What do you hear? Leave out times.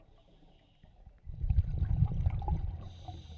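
Scuba diver breathing underwater through a regulator: short hissing inhales alternate with low, rumbling gushes of exhaled bubbles, several times over.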